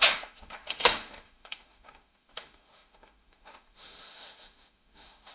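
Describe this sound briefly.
Paper trimmer cutting cardstock.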